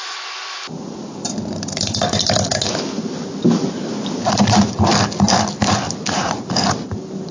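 Silicone spatula pressing and scraping raspberry purée through a fine metal mesh sieve: a run of short, wet scraping strokes, loudest about four and a half seconds in. Before them, for about a second, a faint steady hiss from the sauce on the hob.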